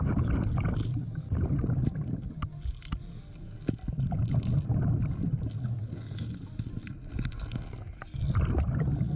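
Scuba regulator exhaust bubbles rumbling and gurgling as the diver breathes out, in three long surges, heard underwater through the camera housing, with a few sharp clicks of handling noise.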